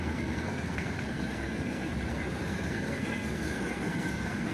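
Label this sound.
freight train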